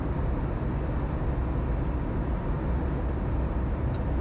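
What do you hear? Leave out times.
Steady cabin noise of an Airbus A321neo in flight: a constant rush of airflow and engine drone.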